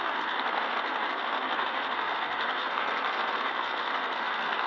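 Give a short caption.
Steady hiss of static from a portable Eton radio's speaker, with no programme audio on the channel.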